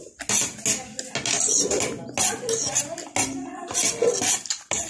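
A metal fork and spoon clinking and scraping against a plate while eating: about ten sharp clinks, spaced irregularly.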